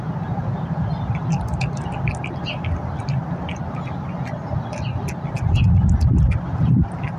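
A cat eating wet pâté from a dish: a run of small wet clicks and smacks from chewing and lapping. Near the end come two louder low rumbling bumps.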